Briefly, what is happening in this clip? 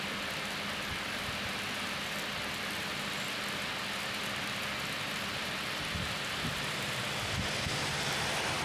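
Steady rushing of a waterfall.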